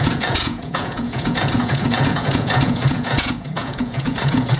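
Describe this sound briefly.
1912 Fairbanks-Morse 15 hp hit-and-miss gasoline engine running without load: a fast, steady mechanical clatter as it coasts.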